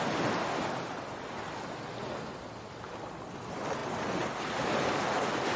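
Ocean waves washing onto a shore, one surge easing off and a second building about four seconds in.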